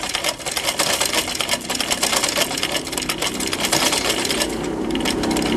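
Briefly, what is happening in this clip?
Domestic sewing machine stitching through fabric.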